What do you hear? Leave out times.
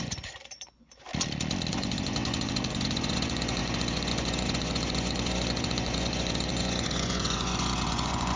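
A new Sterwins PCS2-35.3 two-stroke chainsaw pull-started on its first run with the choke off: a couple of quick pulls.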